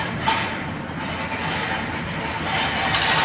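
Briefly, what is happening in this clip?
Steady mixed noise of engines and machinery running.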